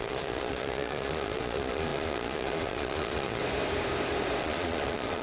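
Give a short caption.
A 421 class diesel-electric locomotive rolling slowly into the platform with its train, its engine rumbling and growing a little louder as it draws alongside.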